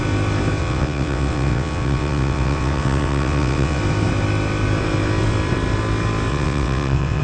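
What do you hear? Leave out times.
Onboard sound of a Honda Transalp 750's parallel-twin engine running steadily at town speed, with wind and road noise.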